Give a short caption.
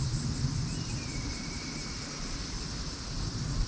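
Insects chirring steadily in the trees, a high even drone.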